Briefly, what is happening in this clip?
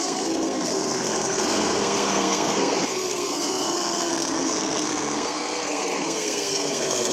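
Short-track stock cars racing by in a pack, several engines at full throttle whose pitch keeps sliding down and back up as they lap past and go through the turns.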